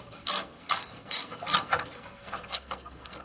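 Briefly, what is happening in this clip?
Hand ratchet and socket clicking in repeated quick bursts as it backs out the 12 mm bolts holding the front skid plate to the frame.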